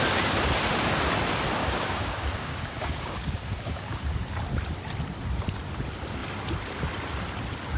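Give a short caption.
Small surf waves washing in and foaming around the shallows, with wind rumbling on the microphone.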